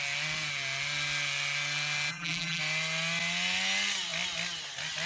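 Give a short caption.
A large vintage two-man chainsaw running under load through a thick log, its low engine note dipping and recovering.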